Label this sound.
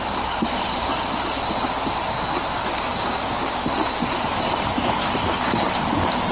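horse hooves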